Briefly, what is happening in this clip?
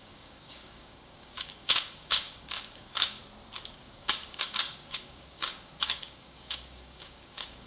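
A stickerless 3x3 speed cube being turned fast by hand during a speedsolve: quick runs of sharp plastic clicks and clacks in irregular bursts, broken by brief pauses.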